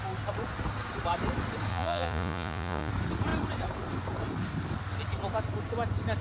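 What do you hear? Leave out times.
Small motorcycle engine running steadily at low road speed, with wind and road noise.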